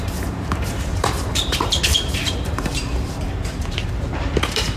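Tennis ball struck back and forth by rackets in a doubles rally: sharp pops of racket on ball, the loudest a little over a second in, with fainter hits about two seconds in and near the end, over a low steady rumble.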